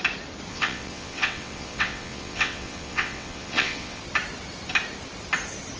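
A 1960s Hermle weight-driven pendulum wall clock ticking faintly and evenly, a little under two ticks a second.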